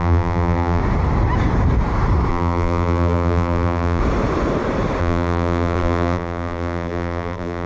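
Low sea waves breaking and washing up a sandy beach, a steady surf noise that gets a little quieter about six seconds in.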